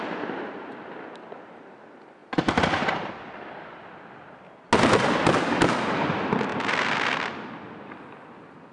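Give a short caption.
Aerial firework shells bursting.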